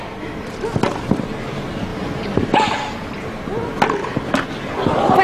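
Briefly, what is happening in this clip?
Tennis rally on a grass court.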